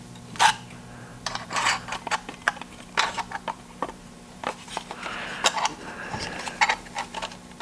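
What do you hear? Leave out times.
Scattered light clicks and taps from small parts being handled and fitted together: the aluminium-rod diverter door linkage and its 3D-printed duct pieces.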